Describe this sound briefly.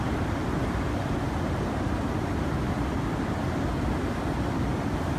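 Blast furnace tap hole being opened.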